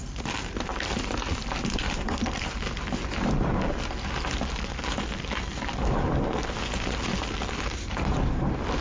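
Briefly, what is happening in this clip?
Blocks of gym chalk being crunched and crumbled by hand: a steady, irregular run of crinkling and crunching with many sharp cracks.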